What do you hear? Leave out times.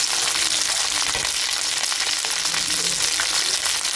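Chicken drumsticks frying in hot oil in a stainless steel pan: a steady dense sizzle and crackle, with occasional sharper pops.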